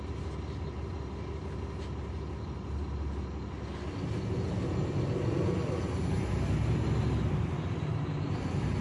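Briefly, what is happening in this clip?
Caterpillar C13 diesel engine of a NABI 40-foot transit bus heard from the rear seats, running steadily.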